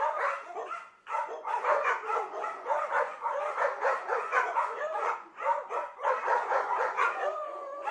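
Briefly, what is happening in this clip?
Dogs barking and yipping in quick, crowded calls with short breaks, starting suddenly.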